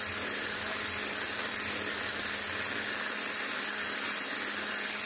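Electric hand mixer running steadily, its beaters whipping eggs and sugar into a fluffy cake batter, then switched off abruptly near the end.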